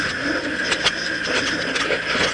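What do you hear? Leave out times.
BMW R1200CL motorcycle's boxer-twin engine running on the move, under steady rushing wind on the microphone.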